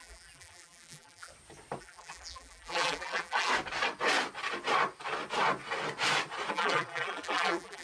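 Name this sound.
hand plane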